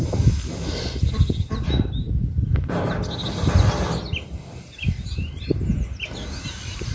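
Hands scraping and pressing loose, dry soil around a transplanted seedling, close by: an irregular run of crunching and rustling that comes and goes.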